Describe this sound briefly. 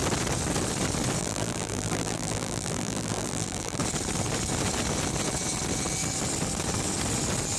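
Gas turbine of a Rover Jet 1 recreation running under load as the car drives at speed, a steady rushing whine with a strong high hiss and a faint tone that rises slowly. Wind rushes past the open cockpit.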